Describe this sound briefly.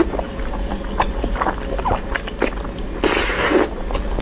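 Close-miked eating sounds: a person biting and chewing soft braised eggs and sauce-coated zhajiang noodles, with many small wet mouth clicks.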